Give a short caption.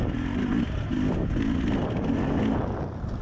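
Enduro dirt bike engine under hard riding, revving up and down as the throttle is worked over rough rocky ground.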